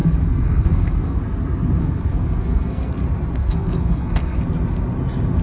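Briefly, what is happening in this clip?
Steady low rumble of a Kia Carens with a 1.5-litre naturally aspirated engine cruising at about 70 km/h, heard from inside the cabin. The engine turns under 2,000 rpm, and its hum blends with road and tyre noise.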